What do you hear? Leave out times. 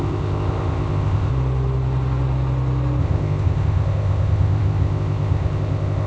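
Diesel railcar engine running under power as the train pulls away and gathers speed, heard from inside the car: a steady low drone with a whine that climbs slowly in pitch.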